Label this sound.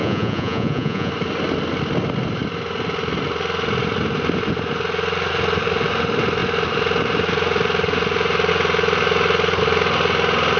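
motorcycle engine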